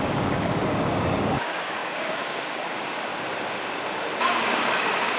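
City street traffic noise heard from the top of a moving tour bus, at first with a heavy low engine rumble. It changes abruptly about one and a half seconds in to a thinner hiss, and again about four and a half seconds in to a brighter traffic sound, as at cuts between clips.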